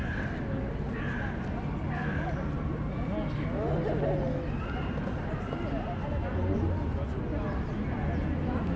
Rue Hector Berlioz, Grenoble, France - Jardin de ville
Par cette belle journée ensoleillée beaucoup de monde dans le jardin de Ville.